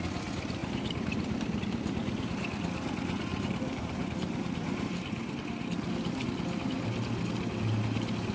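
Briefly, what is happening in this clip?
Rice milling machine running steadily under load: a continuous engine drone with a dense, even rattle.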